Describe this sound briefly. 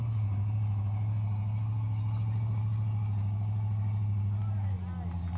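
Jeep rock crawler's engine pulling steadily at low revs while crawling up a rock slab.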